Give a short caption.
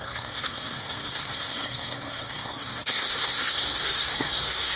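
Flour-coated chicken wings deep-frying in hot oil in a pot.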